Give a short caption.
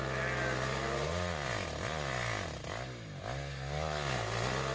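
KTM 450 ATV's single-cylinder four-stroke engine revving hard in a burnout, rear tires spinning on plywood. The revs rise and fall several times.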